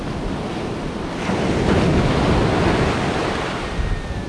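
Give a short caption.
Ocean surf breaking and washing up the beach, with wind buffeting the microphone.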